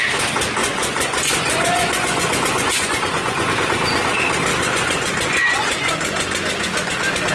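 Busy fairground noise: an engine running steadily under indistinct crowd voices and a few short shouts, with a fast, even ticking and a sharp knock about two and a half seconds in.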